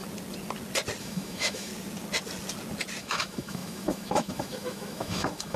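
Irregular small clicks and taps from wires and a homemade component board being handled on a wooden surface, over a faint steady low hum.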